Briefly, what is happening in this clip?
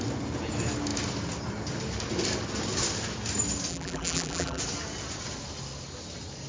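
Bus running on the road, heard from inside.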